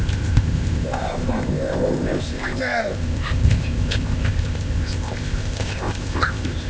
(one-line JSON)
{"title": "Burgess Park, Picton St, London, Greater London, UK - Life by the Burgess Pond", "date": "2013-01-20 13:30:00", "description": "Stereo recording with a Zoom h4n by the Burgess Pond during snowy conditions.", "latitude": "51.49", "longitude": "-0.08", "altitude": "2", "timezone": "Europe/London"}